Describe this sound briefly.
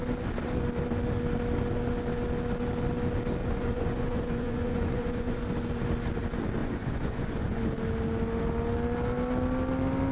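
Kawasaki ZX-10R inline-four with a Graves full titanium race exhaust, running at freeway cruising speed under heavy wind rush.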